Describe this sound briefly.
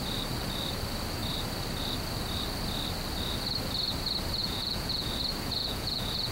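Crickets chirping.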